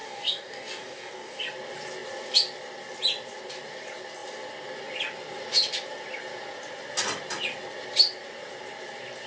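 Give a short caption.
Washing up by hand at a sink: scattered short clinks and squeaks of crockery and utensils over a steady background hum.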